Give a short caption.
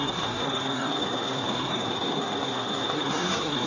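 Steady cabin noise inside a running city bus: engine and road noise, with a constant high-pitched whine over it.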